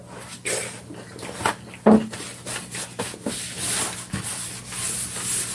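A few light clicks and a sharp knock on the table about one and a half seconds in, then a tissue being rubbed across a wooden tabletop, a steady brushing hiss over the last couple of seconds.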